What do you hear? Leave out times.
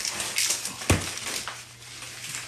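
A cardboard box of dried shrimp being opened and its packing handled.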